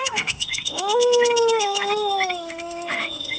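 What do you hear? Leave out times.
Wolves howling.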